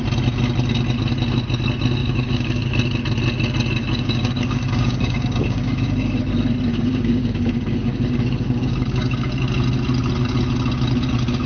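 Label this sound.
car engine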